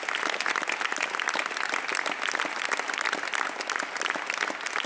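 A large congress audience applauding, dense steady clapping from many hands in a big hall.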